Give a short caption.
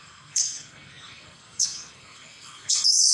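Baby macaque squealing.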